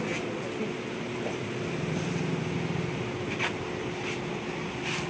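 Steady mechanical hum with a faint constant tone, broken by a few short hissing scuffs.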